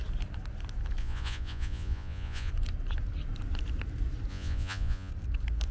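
Calico cat eating wet food from a pouch and bowl: irregular short wet clicks and smacks of chewing and licking. A steady low rumble runs underneath and is louder than the clicks.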